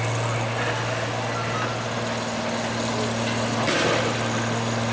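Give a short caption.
Heavy police water-cannon truck's diesel engine running steadily, a low hum under a constant rushing noise.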